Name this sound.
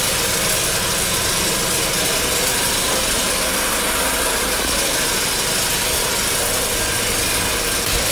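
toilet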